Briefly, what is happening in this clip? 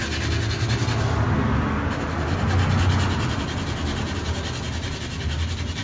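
A 2B graphite pencil shading on drawing paper: the lead rubs back and forth across the paper in continuous short strokes, faintly, swelling a little louder now and then.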